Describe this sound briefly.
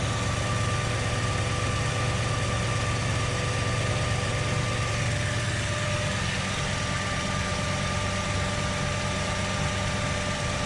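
Chevrolet small-block V8 engine in a 1964 El Camino idling quietly and steadily under the open hood.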